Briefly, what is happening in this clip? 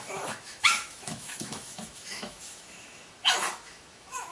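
Pug puppy barking at its own reflection in a mirror: short, sharp, high yaps in irregular bursts.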